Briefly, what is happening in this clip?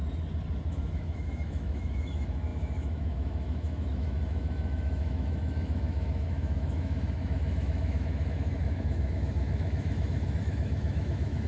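Slow-moving freight train of coil cars rolling through a yard, with a low diesel locomotive rumble that grows louder as the locomotives draw near.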